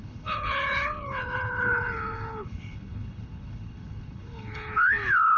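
Cats meowing: one long call that slides slowly down in pitch, then a second, louder call about five seconds in with a high, wavering note.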